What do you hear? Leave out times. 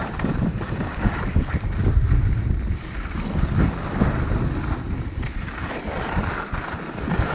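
Wind buffeting a GoPro Hero 6 microphone during a downhill ski run, with a low rumble throughout.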